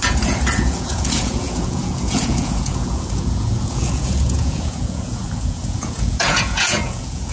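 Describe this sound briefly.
Wood fire crackling in a drum stove's firebox.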